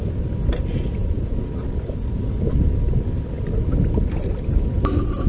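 Uneven low rumble of wind buffeting the microphone on a fishing boat at rest, with water against the hull and a faint steady high whine. A low knock comes near the end.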